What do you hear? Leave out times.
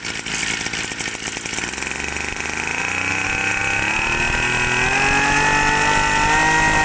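Kawasaki two-stroke brush cutter engine idling.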